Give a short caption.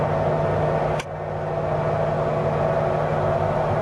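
A Liebherr LTM 1100-5.2 mobile crane's engine runs steadily while it hoists a tower-crane jib section.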